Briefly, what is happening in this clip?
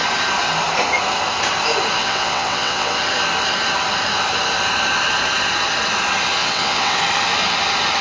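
Small handheld Nova hair dryer running on hot air, blowing in a steady even rush with a faint whine. One short low sound stands out late on.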